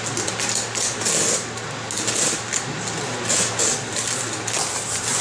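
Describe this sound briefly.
Yellow utility knife slitting packing tape along the seams of a cardboard box, an irregular run of scratchy clicks and scrapes.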